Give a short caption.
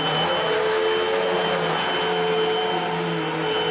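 Hoover WindTunnel 2 Pet Rewind bagless upright vacuum cleaner running on carpet: a steady motor whine over rushing airflow.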